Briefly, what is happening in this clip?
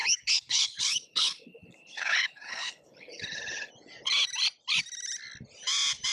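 Noisy miners and rainbow lorikeets calling at a feeder: a busy, irregular stream of short, sharp chirps and squawks, many sliding quickly up or down in pitch.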